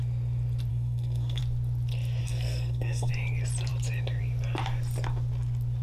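Close-miked eating sounds: wet mouth and lip sounds, chewing and small clicks as sauce-coated crab and seafood are picked apart by hand and eaten. A steady low hum runs underneath.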